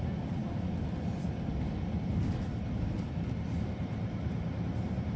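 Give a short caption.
Interior running noise of a Scania L94UB Wright Solar single-deck bus under way: a steady low hum from its five-cylinder diesel engine and drivetrain, mixed with road noise.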